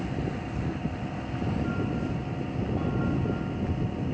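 Steady, loud wind noise buffeting the microphone aboard a sailboat under way.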